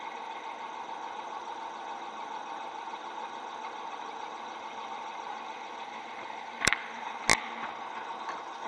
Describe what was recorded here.
Mine 7 is the only active mine in Longyearbyen and provides the town with coal. The recordings are from in the mine. The noise level inside is immense and I recorded by using contact mics on the different infrastructure connected to the machinery. The field recording is a part of The Cold Coast Archive.